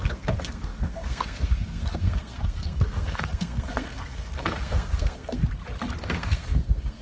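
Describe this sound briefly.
Wind buffeting the microphone on an open fishing boat, a gusty low rumble, with choppy waves slapping against the hull in irregular knocks and splashes.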